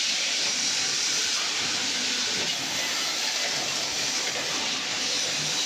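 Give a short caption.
Steady, loud hissing machine noise from a wheel rim flash butt welding line.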